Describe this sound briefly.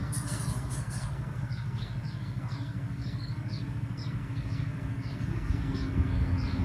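Birds chirping over a steady low mechanical drone.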